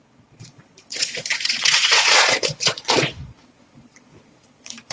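A hockey card pack's wrapper being torn open and crinkled, about two seconds of crackling starting about a second in.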